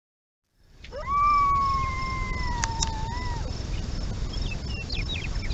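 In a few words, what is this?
coyote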